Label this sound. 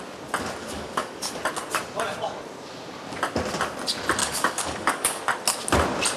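table tennis ball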